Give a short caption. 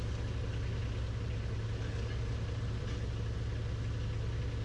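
Cat 304E2 mini excavator's diesel engine running at a steady speed, a loud, even low rumble heard from inside the cab.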